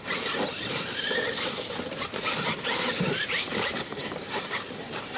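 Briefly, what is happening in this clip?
Losi LMT radio-controlled monster trucks racing on dirt: the high whine of their electric motors and gears rises and falls in pitch as they speed up and slow down, with tyres scrabbling on dirt and now and then a knock.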